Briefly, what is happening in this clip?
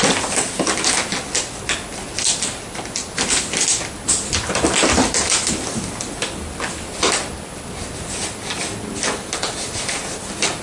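A cat's claws scrabbling and picking at the clear plastic wrap around a rolled-up rug.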